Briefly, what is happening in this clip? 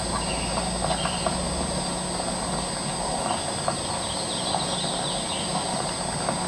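Outdoor nature ambience from a film soundtrack.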